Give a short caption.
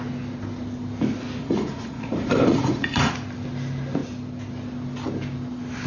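Sharp knocks of a ceramic dinner plate being handled on a worktop, three of them.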